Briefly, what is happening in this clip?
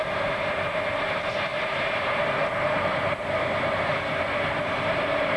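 Turbofan engines of a Boeing C-135-family Air Force jet running as it taxis: a loud, even rush of jet noise with steady whining tones through it.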